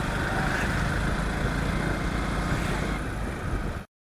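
Steady traffic and road noise heard from a moving motorcycle, with engines running; the sound cuts off abruptly about three and a half seconds in.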